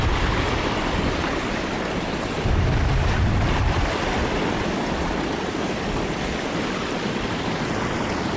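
Creek water rushing steadily over a low rock ledge, with gusts of wind buffeting the microphone at the start and again about two and a half seconds in.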